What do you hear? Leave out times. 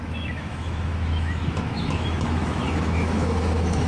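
Outdoor ambience with small birds chirping on and off.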